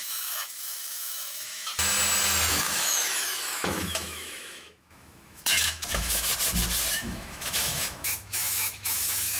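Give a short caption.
A run of short workshop sounds.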